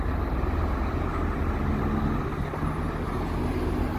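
Steady rumble of highway traffic passing.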